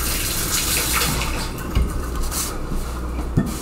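Paring knife slicing a peach half into chunks on a wooden cutting board: faint cutting sounds, with two soft knocks of the blade on the board, about two seconds in and near the end.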